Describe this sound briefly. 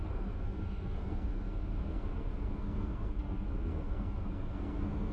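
Caterpillar D7 bulldozer's diesel engine running with a steady low rumble, heard from inside the cab.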